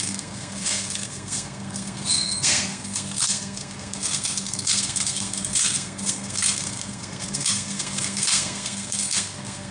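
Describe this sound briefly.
Food preparation on a plastic cutting board: scattered knife taps and clicks as long beans are handled and a red onion is peeled and trimmed, over a steady low hum.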